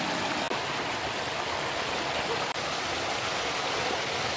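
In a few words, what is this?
stream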